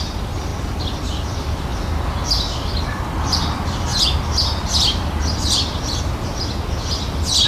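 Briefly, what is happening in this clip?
Small birds chirping faintly: many short, high chirps, in quick runs at times, over a steady low background rumble.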